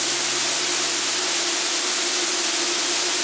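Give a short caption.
Steady cockpit noise of an Extra 300L aerobatic plane in flight: an even rushing hiss of engine and airflow with a faint steady hum underneath.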